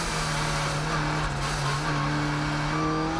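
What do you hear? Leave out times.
Supercharged Lotus Exige engine under hard acceleration, heard from inside the cockpit.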